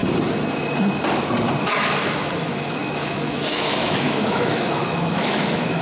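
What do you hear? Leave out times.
CNC router with a circular-saw head, its machinery running with a steady hum and a faint high whine.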